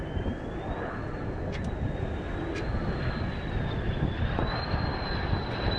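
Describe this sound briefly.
Mitsubishi F-2 fighter's single turbofan jet engine on landing approach and touchdown: a continuous rumbling roar with a high whine that wavers.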